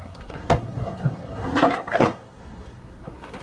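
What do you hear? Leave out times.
Skateboard wheels rolling over rough concrete with a low rumble, broken several times by the sharp clack of the board popping and landing.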